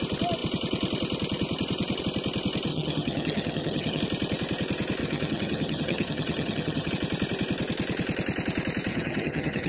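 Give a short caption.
An engine running steadily at an even speed, with a fast, regular beat.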